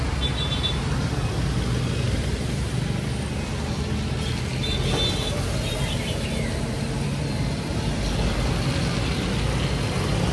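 Battery-powered plastic toy train running steadily around a plastic track, its motor and wheels making a continuous low-heavy running noise close to the microphone.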